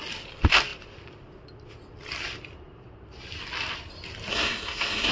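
Rustling and swishing of a lightweight silk saree being unfolded and spread out by hand, in a series of brushes of cloth, with one sharp click about half a second in.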